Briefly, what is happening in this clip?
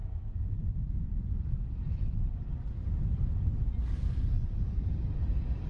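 Freight locomotive's air horn sounding the grade-crossing signal.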